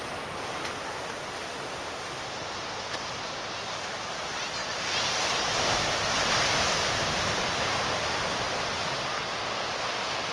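Pacific surf breaking on a rocky shore: a steady rush of waves that swells louder about halfway through, then eases off a little.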